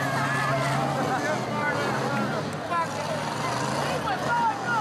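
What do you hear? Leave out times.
Derby cars' engines running out on the track, heard under a crowd's chatter and shouts from the stands.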